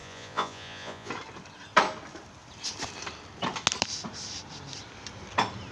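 Scattered metallic clinks and clanks of a come-along's hook and chain being handled. The loudest clank comes about two seconds in, with a quick run of clinks around four seconds and another near the end.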